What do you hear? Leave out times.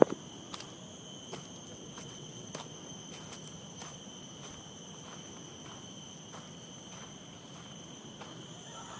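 Insects droning steadily in several high, unchanging tones.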